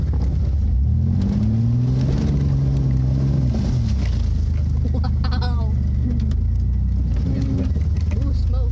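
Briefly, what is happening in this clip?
A 4x4 engine is heard from inside the cab as the vehicle creeps through iced-over floodwater.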